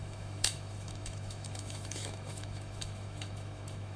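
Plastic earbuds charging case handled in the hands: one sharp click about half a second in, then lighter clicks and short rustles, over a steady low hum.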